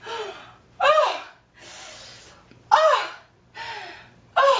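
A woman's short distressed cries and gasps, about one a second, each rising then falling in pitch, with a loud breath about two seconds in.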